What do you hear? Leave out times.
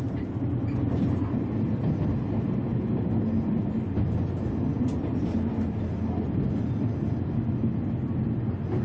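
Running noise inside a Tobu 500 series Revaty electric train car: a steady low rumble of wheels on rail.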